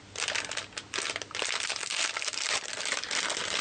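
Clear plastic cellophane bag crinkling and crackling irregularly as hands work it open, starting about a third of a second in.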